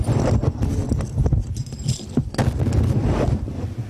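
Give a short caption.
A steady low rumble, like wind buffeting the microphone, with scattered rustling and handling noises.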